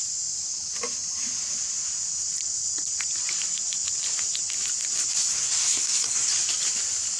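A steady high-pitched insect drone, like a cicada chorus, runs throughout. From about two and a half seconds in there is a run of small, sharp clicks and ticks.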